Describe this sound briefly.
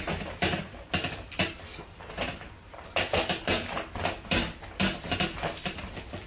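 Hand-eating noises: fingers scraping and tapping rice across metal platters, with chewing and lip smacking.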